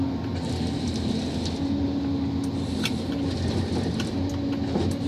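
John Deere 1270G harvester running, heard from inside the cab, as the H480 head grips and feeds a stem: a steady engine and hydraulic drone, with a hum that comes and goes in stretches and occasional light clicks.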